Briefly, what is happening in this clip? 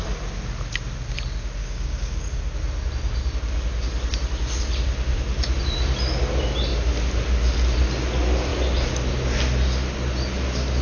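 Steady high-pitched insect drone over a low rumble.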